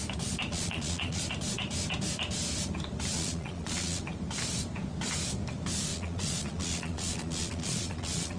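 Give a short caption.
Makeup setting spray misted from a pump bottle.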